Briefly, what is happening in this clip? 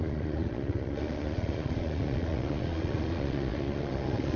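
Steady street traffic noise dominated by motorbike engines and low rumble.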